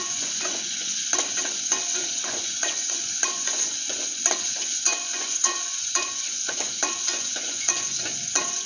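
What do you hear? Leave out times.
Sliced ginger sizzling in hot oil in a metal pot, while a metal ladle stirs it and knocks against the pot again and again, each knock ringing briefly.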